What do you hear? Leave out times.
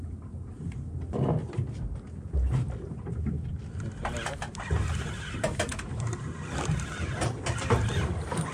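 A spinning reel being cranked to work a jig, over a steady low rumble of wind and water on a small open boat, with scattered knocks and handling bumps.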